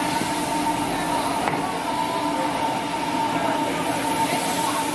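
Stir-frying in a wok: duck meat and ginger sizzling in sesame oil as a metal spatula turns them, over a loud, steady mechanical hum from the stall's cooking equipment. There is one short scrape of the spatula about one and a half seconds in.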